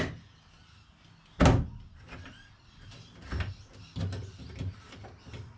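White plastic floor access hatch being worked by hand, its lid and latch clicking and knocking: one loud snap about two seconds in, then several lighter clicks.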